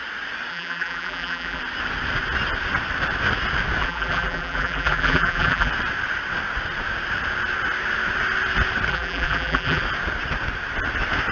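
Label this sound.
wind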